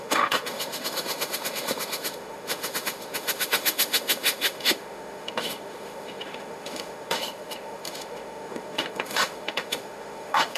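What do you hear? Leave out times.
Chef's knife chopping peeled carrots on a plastic cutting board.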